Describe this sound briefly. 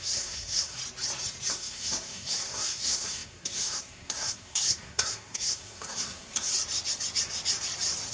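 A metal spatula scraping and stirring in a metal kadai, in repeated irregular strokes over a steady hiss of spice paste cooking down with a little water.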